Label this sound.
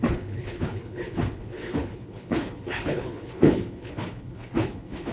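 footfalls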